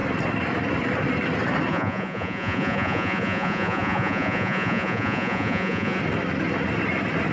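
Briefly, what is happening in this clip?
SANY hydraulic excavator's diesel engine running steadily under load while it digs and loads broken rock into a dump truck.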